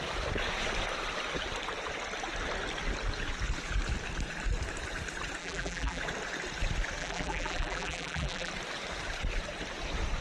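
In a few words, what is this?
stream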